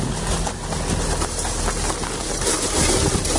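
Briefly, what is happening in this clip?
A Peugeot car towing a salt spreader drives past on a slushy, snow-covered road.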